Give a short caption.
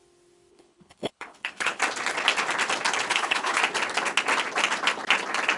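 The last piano notes fading out.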